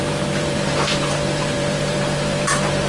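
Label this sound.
hand handling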